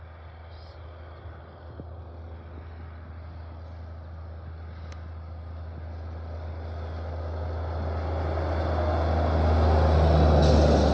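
Semi-truck pulling a flatbed trailer approaching along the highway, its engine and tyre noise growing steadily louder and peaking as it reaches close by near the end.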